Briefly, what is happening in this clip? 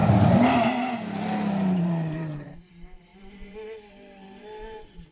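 Off-road rally car engine at full power passing close, its note falling in pitch as it goes by, with dirt spraying.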